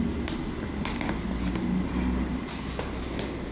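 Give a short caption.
Fingertips tapping and rubbing close to the microphone: irregular sharp taps and soft clicks.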